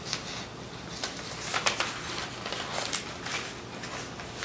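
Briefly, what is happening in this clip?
White tea-ceremony paper (kaishi) rustling and crinkling as it is handled and folded by hand, in several short spells of crackles.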